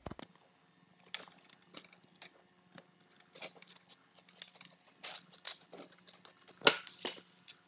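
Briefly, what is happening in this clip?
Old rubber spline being pulled out of a window screen frame's channel and the frayed old screen mesh torn away from the frame: a run of irregular scratchy rasps, crackles and clicks.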